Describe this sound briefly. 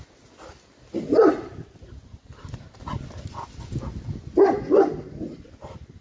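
Large dog giving deep, short barks.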